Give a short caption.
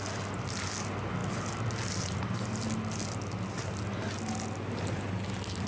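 A person chewing mouthfuls of rice with taro-stolon and fish-roe curry, with scattered sharp mouth clicks, over a steady low hum.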